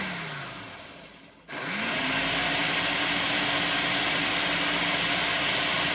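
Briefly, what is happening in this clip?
Ninja countertop blender running its automatic smoothie program on a spinach, avocado and frozen-fruit smoothie.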